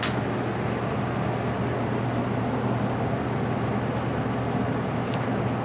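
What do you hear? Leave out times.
Steady low hum of kitchen machinery.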